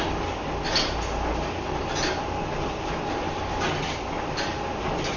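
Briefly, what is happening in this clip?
Elliptical trainer in use: a steady whir from the machine.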